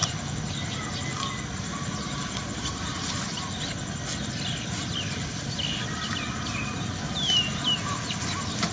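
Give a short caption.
Young macaque giving short, high, falling squeaks now and then over a steady outdoor background, with a few brief sharp knocks.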